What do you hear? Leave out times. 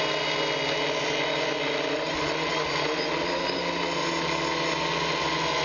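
Quadcopter's electric motors and propellers whirring steadily in flight, heard up close from the on-board camera.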